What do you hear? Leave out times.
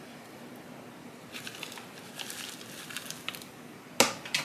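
Chunky potting mix scooped into a plastic pot and pressed in by fingers.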